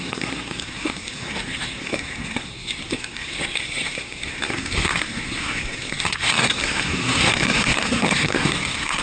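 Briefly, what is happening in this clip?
Breaking wave rushing around a waterproof action camera, with spray and splashes striking the housing and water gurgling over it. The sound changes abruptly a few times.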